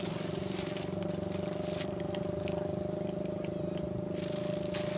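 Steady engine hum, an idling motor running evenly with a constant pitch.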